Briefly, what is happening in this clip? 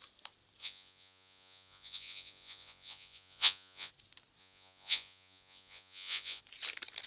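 Packaging being torn and rustled, with scattered sharp clicks and taps.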